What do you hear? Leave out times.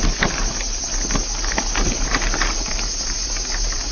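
Low wind rumble with scattered clicks and rattles, and a few short high-pitched squeals.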